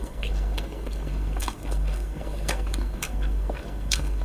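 Close-miked biting and chewing of a soft bread roll with a moist meat filling, with many sharp wet mouth clicks and smacks.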